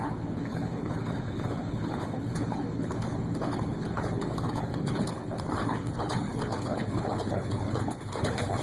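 Steady low hum of the covered arena, with scattered light ticks. From about five seconds in, a horse's soft, irregular hoofbeats on the arena footing grow louder as it approaches.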